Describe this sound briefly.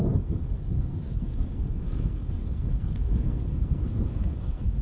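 Wind buffeting the camera's microphone: a loud, low rumble that swells and eases in uneven gusts.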